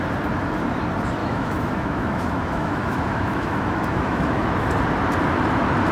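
Steady outdoor ambient noise on a seafront: a low rumbling wash with no distinct events, slowly growing louder.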